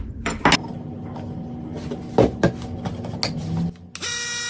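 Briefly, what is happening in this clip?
Clicks and knocks of a Milwaukee Fuel oscillating multi-tool being handled.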